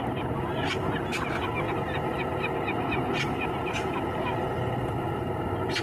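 A mixed flock of crows and gulls on river ice calling: short sharp calls every second or two, two in quick succession about five and a half seconds in, with faint small chirps in between, over a steady background noise.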